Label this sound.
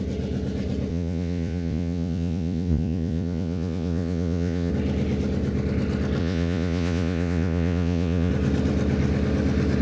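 diesel locomotive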